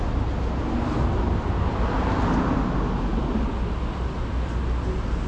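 City street traffic noise: a steady hum of cars and motor scooters with a deep rumble underneath, swelling briefly around two seconds in.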